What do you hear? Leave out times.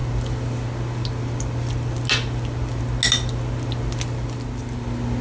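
Kitchen knife cutting strawberries into a bowl of yogurt.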